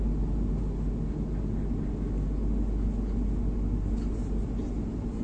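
Steady low running noise inside a moving Vande Bharat train coach, with one short click near the start.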